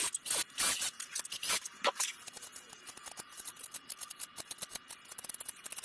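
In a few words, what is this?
hand tools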